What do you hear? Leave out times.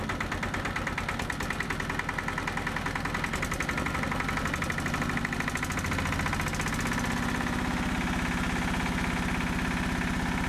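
Changfa S195M single-cylinder diesel engine running shortly after a −17 °C cold start, its firing strokes a rapid, even beat.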